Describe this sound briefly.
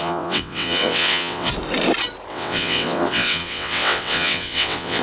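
A knife blade scraping and poking at dry soil around a small burrow hole, heard as an uneven run of short scrapes and knocks.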